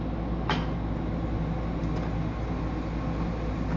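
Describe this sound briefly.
Scattered light clicks and taps of a carbon fiber grille insert being slid and pressed onto a car's front grille opening, over a steady low hum.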